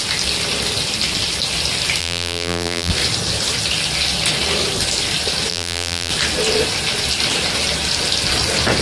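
Thin stream of water from a bathtub tap falling onto the tub floor, a steady fine splashing.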